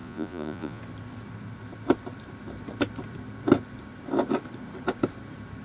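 Small knife paring slivers of wood from the tip of a twig dip-pen nib: faint, irregular clicks and short scrapes, a few clustered together, as each cut goes through.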